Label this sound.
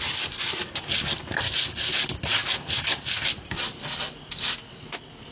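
grinding stone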